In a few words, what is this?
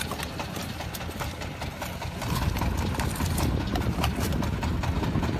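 boat engine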